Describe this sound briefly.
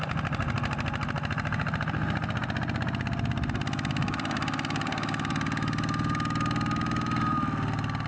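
Single-cylinder diesel engine of a Kubota RT120 walk-behind tractor running hard with a rapid, steady chug while it pulls a loaded rice trailer out of sticky mud.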